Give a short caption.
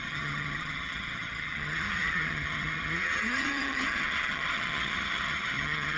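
Arctic Cat Sno Pro snowmobile's two-stroke engine running under way.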